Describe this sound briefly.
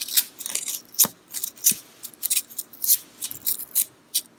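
Sandpaper scratching against the steel blade of a Swedish frameback straight razor in short, irregular hand strokes, worked into the corner by the heel and spine.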